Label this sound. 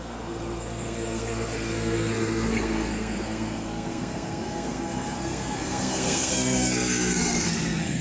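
vehicle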